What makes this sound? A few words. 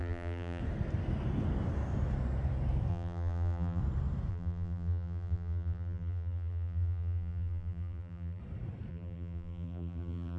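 jet engine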